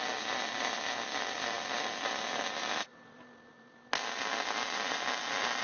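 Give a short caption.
MIG welding arc running a bead down a sheet-steel seam.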